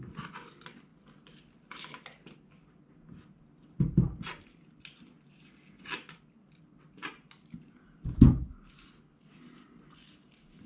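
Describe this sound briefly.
Irregular clicks, clatters and knocks of parts and hand tools being handled and set down on a workbench mat.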